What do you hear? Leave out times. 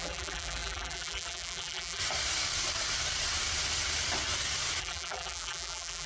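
Food sizzling in a hot frying pan.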